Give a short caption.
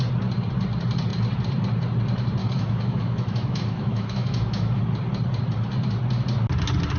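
Homemade magnet engine rig running on its DC electric motors.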